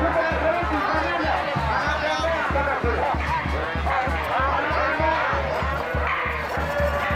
Mapinduzi Rd, Zanzibar, Tanzania - Zanzibar Funfair
Zanzibar Funfair. Roasted squid and lemonade are the dominant snacks.
Zanzibar زنجبار, Tanzania, 7 June